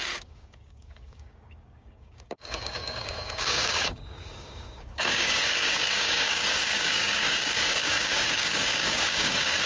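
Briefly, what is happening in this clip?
Cordless electric ratchet backing out the mounting bolts of a transmission fluid cooler. First a few light clicks and taps as the tool is fitted.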